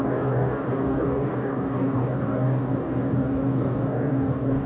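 Rescue helicopter hovering: a steady, even drone of engine and rotor.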